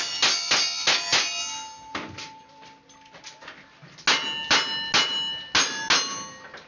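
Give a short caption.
Gunfire on a cowboy action stage, with steel targets ringing after the hits.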